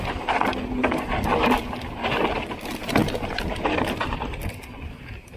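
Hardtail mountain bike descending a rocky, loose trail: tyres crunching and skipping over stones, with irregular knocks and rattles from the bike, over a steady low rumble.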